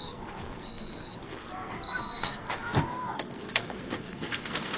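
Street food stall ambience while a waffle is handled and wrapped: scattered light clicks and handling noises, faint voices in the background, and three short high beeps in the first two and a half seconds.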